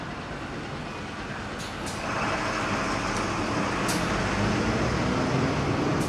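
Street traffic noise from a busy city road; a louder rush of passing traffic comes in about a third of the way through and eases near the end, with a few light clicks.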